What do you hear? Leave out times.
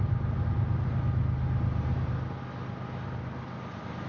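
Approaching diesel freight locomotives, led by GE ES44AC GEVO units.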